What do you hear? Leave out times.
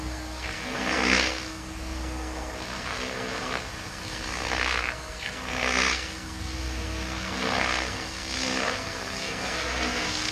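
Goblin 700 radio-controlled helicopter flying. A steady hum comes from its rotor and drive, with repeated rising and falling whooshes of the blades as it makes passes.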